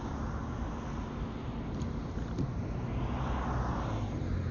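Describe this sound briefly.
Road traffic: a car passes.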